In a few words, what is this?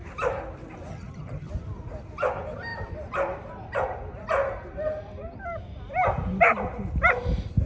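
dog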